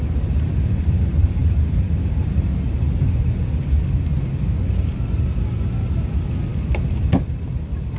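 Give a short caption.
Steady low outdoor rumble.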